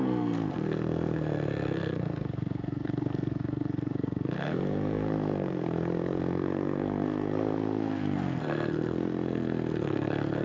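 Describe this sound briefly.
Small single-cylinder motorcycle engine heard from on board while riding.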